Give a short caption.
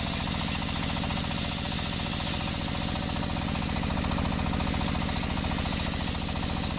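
Circular saw bench ripping a coconut-wood log, its blade belt-driven by a stationary diesel engine that runs steadily under the cutting noise.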